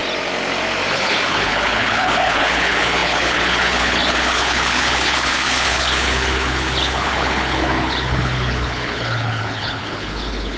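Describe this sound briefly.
A motor vehicle passing.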